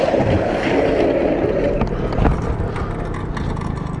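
A small motorcycle and its rider going down on wet asphalt: a noisy scrape and slide with a sharp knock about two and a half seconds in.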